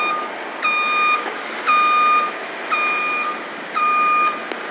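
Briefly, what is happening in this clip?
Reversing alarm of a construction vehicle.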